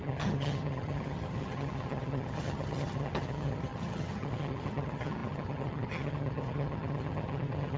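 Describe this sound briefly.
The Cummins ISL9 inline-six diesel of a NABI 416.15 transit bus, heard from inside the bus as it drives.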